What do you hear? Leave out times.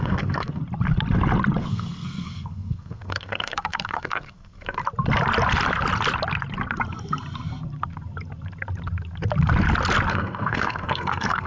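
Scuba regulator heard underwater.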